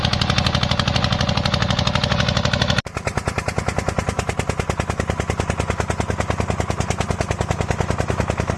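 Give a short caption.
Small engine of a walk-behind trenching machine running hard with a rapid, even beat while it cuts a trench in soil.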